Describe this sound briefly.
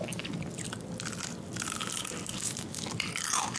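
Close-miked crunching and chewing of freshly fried, crisp-skinned fried chicken: many sharp, crackly bites through the batter, with chewing between them.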